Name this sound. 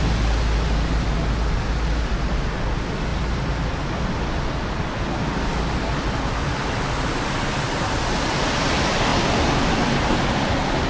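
water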